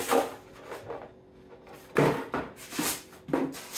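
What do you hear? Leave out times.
Handling sounds from unpacking a boxed power-station battery pack: a few scattered knocks and cardboard scrapes.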